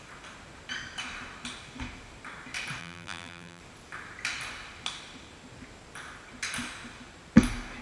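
Table tennis rally: the ball clicking sharply off rackets and table in a quick, uneven run of hits. About seven seconds in there is one loud thud close to the microphone.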